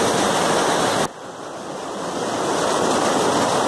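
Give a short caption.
Waterfall rushing down a narrow rock chute, close to the microphone.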